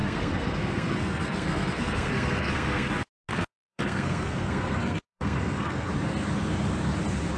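Steady low roar of city street noise, traffic mixed with wind rumble on the phone microphone, broken by three short gaps of total silence between about three and five seconds in.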